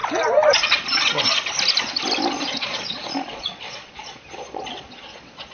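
African wild dogs calling around a kill: a few rising-and-falling whines at the start, then a dense run of high twittering chirps that fades over the last few seconds.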